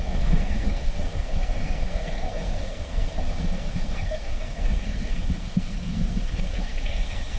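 Muffled underwater ambience through a camera's waterproof housing: a low steady rumble with faint scattered clicks.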